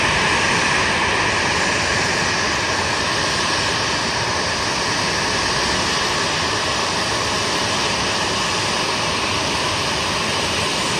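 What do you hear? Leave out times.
Jet engine noise from an airliner, a loud, steady rush with no break.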